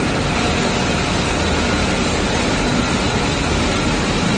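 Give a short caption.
Oriented PVC pipe extrusion line running.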